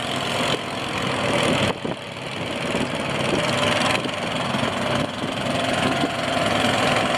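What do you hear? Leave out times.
Small river boat's motor running steadily at speed, a loud even drone.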